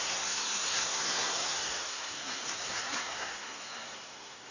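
Steady rush of sea water that fades out gradually.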